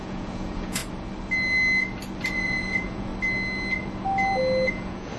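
Hong Kong Light Rail vehicle's cab, with a steady electrical hum and a sharp click about half a second in. Then come four evenly spaced beeps about a second apart, a door-closing warning, and near the end a two-note falling chime.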